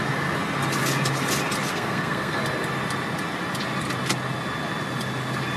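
Steady flight-deck noise of a Boeing 737-200 in flight: a broad rush of air with a constant low hum and a faint high whine, broken by scattered light clicks.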